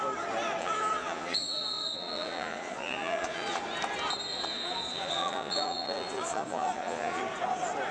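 Spectators and coaches talking and shouting in a gym around a wrestling mat, with a sharp knock about one and a half seconds in and three short, steady, high-pitched tones.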